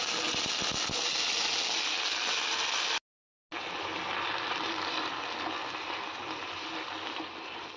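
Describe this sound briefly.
Purslane leaves sizzling in hot oil in a pan.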